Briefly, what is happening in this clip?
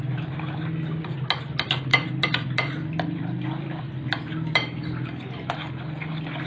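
A metal spoon stirring a thin yogurt marinade in a glass bowl, with a soft wet swish.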